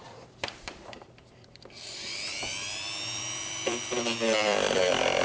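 A small electric motor starts buzzing about one and a half seconds in, its pitch rising and then holding steady, and it grows louder about a second before the end. A few faint clicks come before it.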